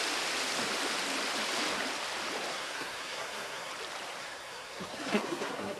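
Water ambience: a steady, even rush of water that slowly grows quieter, with a few faint pops about five seconds in.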